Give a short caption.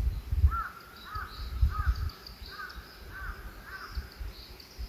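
Woodland birds calling.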